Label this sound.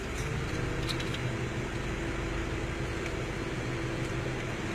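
car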